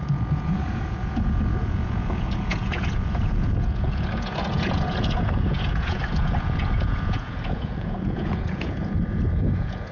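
Wind buffeting the microphone, with clicks and knocks of a plastic bait bucket's lid and handling as live shrimp are taken out by hand. A faint steady high hum runs underneath from about one and a half seconds in.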